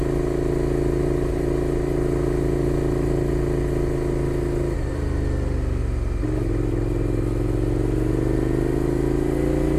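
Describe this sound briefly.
Suzuki Gladius 400's V-twin engine under way on track, its pitch climbing under acceleration and dropping back at gear changes and lift-offs several times.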